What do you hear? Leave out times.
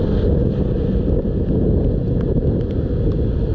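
Steady wind rush on the microphone of a riding Honda 125cc motorcycle, with its engine running underneath and the hiss of a rain-soaked road.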